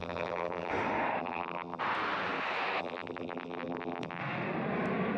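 Jet engines of a formation of KAI T-50B jet trainers flying over trailing display smoke: a loud, steady roar that begins abruptly.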